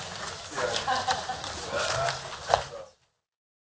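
Indistinct voices and small knocks and clicks of people in a meeting room just after adjournment. The sound cuts off abruptly about three seconds in.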